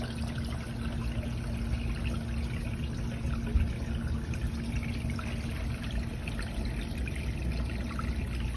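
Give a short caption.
Small garden stream trickling steadily over stones into a little pool.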